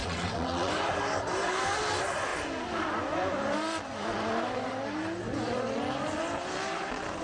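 Drift cars on a track, engines revving up and down in repeated swells over tyre squeal.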